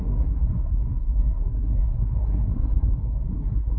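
Car running along a lane, heard from inside the cabin through a dashboard-mounted camera: a steady low rumble of engine and road noise.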